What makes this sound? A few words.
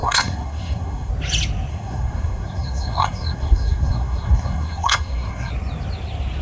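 animal calls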